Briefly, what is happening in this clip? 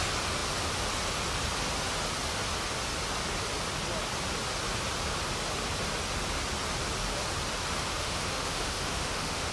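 Water spilling over a low dam spillway and crashing onto the rocks below, a steady, even rush of falling water.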